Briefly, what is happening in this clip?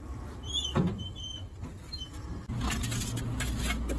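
Asphalt paving machinery running.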